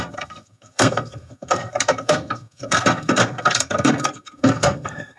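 Plastic freezer rack of a one-door Polytron refrigerator creaking and clicking as it is twisted and worked loose from its mounts: a long run of sharp cracks and knocks, sparse at first and then dense.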